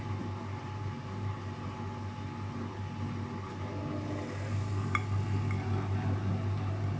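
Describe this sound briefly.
Luxor WM 1042 front-loading washing machine turning its load of laundry and water in the drum: a steady low hum, with scattered light clinks and knocks against the door glass.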